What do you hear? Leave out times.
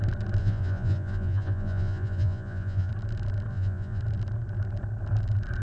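Steady low rumble of wind and tyres rolling down a dirt singletrack, picked up on a body-mounted action camera, with frequent small rattles and knocks from the rough trail.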